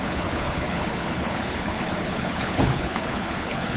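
Steady running rumble inside the cabin of the AirTrain JFK people-mover, with a single low thump about three seconds in.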